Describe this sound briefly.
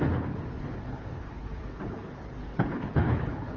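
Aerial firework shells bursting: four loud booms, each fading away after it.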